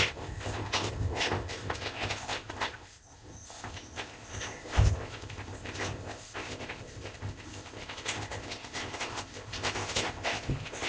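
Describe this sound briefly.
Hands scrubbing and squeezing shampoo lather through a wet Yorkshire Terrier's coat: irregular wet rubbing and squishing strokes, with a few dull thumps.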